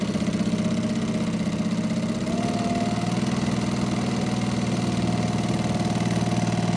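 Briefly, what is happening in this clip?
JUKI LU-1508NS walking-foot industrial sewing machine running steadily at speed, stitching through heavy webbing. Its motor hums under a rapid, even needle-stroke rhythm.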